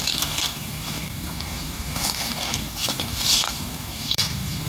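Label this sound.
water, motor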